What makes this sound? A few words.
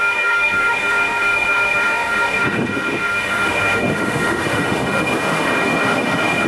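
crossing bell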